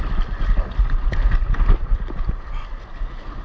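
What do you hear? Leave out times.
Seawater splashing and lapping against a surfboard moving through choppy water, in irregular small splashes. Wind buffets the microphone in a steady low rumble underneath.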